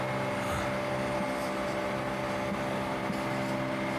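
A steady machine hum of several fixed tones from room equipment, with a few faint scratches of a marker writing on a whiteboard.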